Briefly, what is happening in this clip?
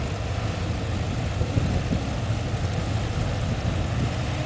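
Volkswagen Schwimmwagen's air-cooled flat-four engine running steadily as it drives the amphibian's propeller through the water, with water washing along the hull.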